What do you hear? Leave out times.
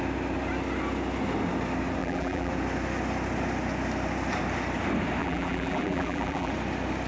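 Tractor-powered Dashmesh paddy thresher running steadily at full work, its threshing drum and blower whirring with the tractor engine, as rice straw and grain rush through the machine.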